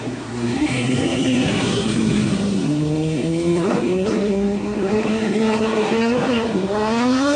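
Sportbike engine held at steady revs, with a few quick throttle blips in the middle and a sharp rev up and back down near the end.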